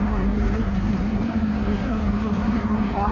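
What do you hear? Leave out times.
Outdoor noise with faint voices of onlookers over a steady low hum.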